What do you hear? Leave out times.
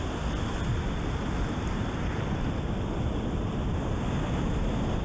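Hurricane-swell surf breaking and whitewater rushing through the shallows, a steady loud wash that surges louder several times as waves break, with wind rumbling on the microphone.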